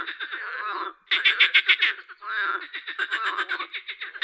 Lavours, France - printemps dans le Bugey
10/05/1998 vers 22H00 Marais de Lavours
Tascam DAP-1 Micro Télingua, Samplitude 5.1